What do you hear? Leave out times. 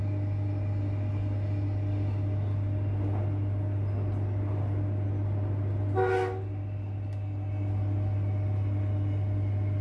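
EMU electric train running, heard from inside the carriage.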